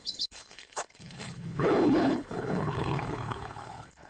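A tiger roaring: one long, loud roar that starts about a second in, is loudest around two seconds in and fades toward the end.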